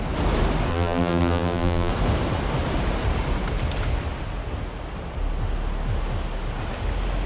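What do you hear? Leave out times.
Surf breaking and washing up a pebble beach in several swelling surges, under a constant low rumble of strong wind buffeting the microphone.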